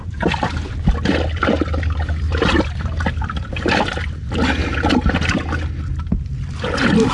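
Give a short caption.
Water trickling and splashing, with irregular sharp clicks and small splashes, over a steady low rumble.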